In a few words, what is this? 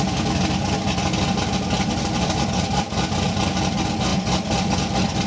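truck engine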